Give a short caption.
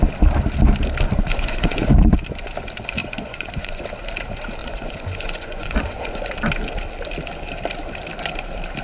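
Underwater sound recorded beneath the surface: a muffled rush of water and bubbling, broken by irregular dull thumps.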